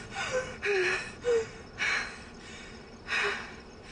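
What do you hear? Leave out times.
A girl's heavy breathing and gasps, about six sharp breaths that come further apart and grow fainter.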